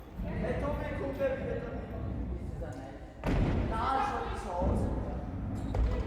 The facilities for young people in this park are pretty good. The skateboard hall has a complex maze of curving, sloping surfaces to woosh down and up. It's all in wood and the spaces underneath resonate loudly. Great fun at €2,00 per session.